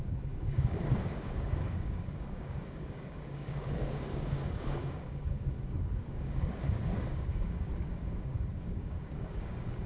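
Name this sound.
waves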